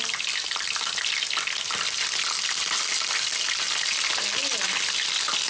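Chicken pieces frying in hot oil in a wok, a steady crackling sizzle, while a metal utensil turns them in the pan.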